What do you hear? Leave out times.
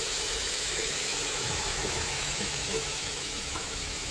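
Shredded cabbage and carrots sizzling and steaming in a metal pot over a wood fire, a steady hiss.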